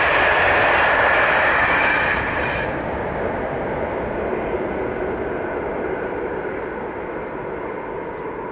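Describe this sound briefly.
Electric locomotive-hauled passenger train passing at speed.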